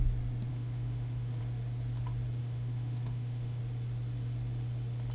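A computer mouse button clicking faintly, a handful of separate clicks spread over the seconds, as a web date picker is paged back through the years. A steady low hum lies underneath.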